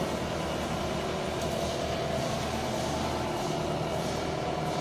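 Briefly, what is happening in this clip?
Wood shaving machine running steadily while it makes shavings and blows them out of its discharge chute.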